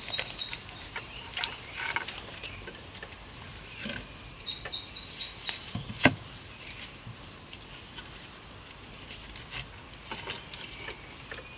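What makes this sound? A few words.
bird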